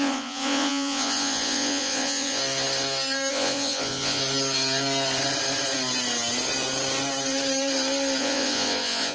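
Snap-on 14.4 V brushless inline die grinder spinning a small cutoff wheel into metal square tubing: a steady high whine with the grinding of the wheel on the metal, its pitch sagging briefly about five and a half seconds in. It stops abruptly near the end, typical of the tool's overload safety switch cutting it off.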